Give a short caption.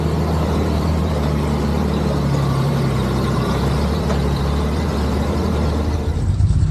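Vintage Dodge M37 wrecker's flathead inline-six engine running under load as the truck drives off-road, its pitch stepping up and down with throttle and gear changes.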